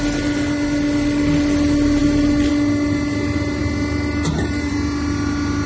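Ravaglioli 400 V tractor tyre changer running, its motor giving a steady hum at one fixed pitch while the chuck moves, with a faint click near the end.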